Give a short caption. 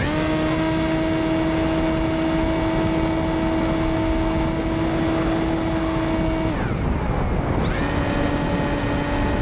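Electric motor and propeller of a Sky Eye RC FPV plane whining under throttle, heard from the plane's onboard camera over rushing wind.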